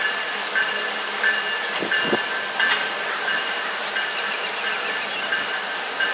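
An approaching BNSF diesel freight train with its locomotive bell ringing steadily, about one strike every two-thirds of a second, over a faint rumble of the train.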